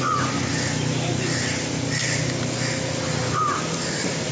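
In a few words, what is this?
vehicle horn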